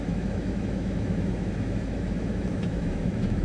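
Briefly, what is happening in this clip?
Car driving on wet city roads, heard from inside the cabin.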